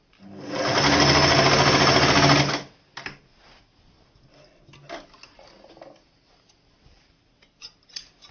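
Singer 416 electric sewing machine speeding up and stitching rapidly through fabric for about two and a half seconds, then stopping. A few light clicks and handling noises follow as the fabric is worked and drawn away.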